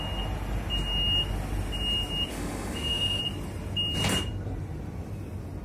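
Stadler double-decker ЭШ2 electric train's door-closing warning: a high beep about once a second, five times, then a sharp thud as the doors shut during the last beep, over the train's low steady rumble.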